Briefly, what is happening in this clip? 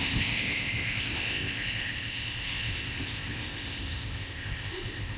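Freight train of tank cars rolling past, its wheels rumbling under a high, wavering squeal.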